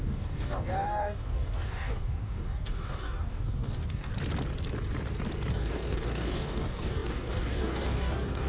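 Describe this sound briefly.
Small motorcycle ridden at road speed, its engine and the wind on the microphone making a steady low rumble.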